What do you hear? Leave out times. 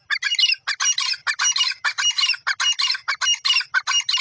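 Grey francolin (teetar) calling.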